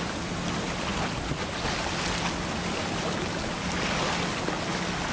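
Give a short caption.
Tugboat pushing a flat-deck barge through the water: a steady low engine drone under the rush of water at the bow and wind buffeting the microphone.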